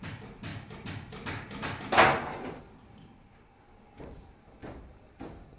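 Hard knocks of bamboo props and wooden shuttering being struck and worked loose, about three a second at first, with the loudest knock about two seconds in ringing briefly, then a few scattered knocks.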